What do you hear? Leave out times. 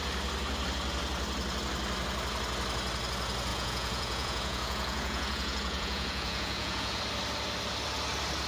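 2008 Caterpillar C7 ACERT inline-six turbo diesel running steadily on an engine test stand.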